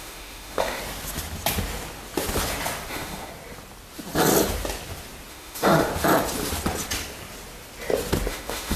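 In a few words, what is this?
puppy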